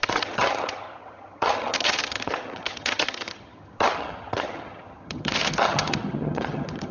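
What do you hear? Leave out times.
Aerial fireworks going off: a string of sharp bangs, each trailing off in crackle.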